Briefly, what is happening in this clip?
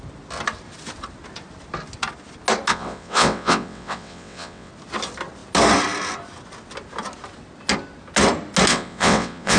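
Irregular clicks, knocks and clatter of a dryer's sheet-steel front panel and plastic door ring being handled and pried apart with a hand tool.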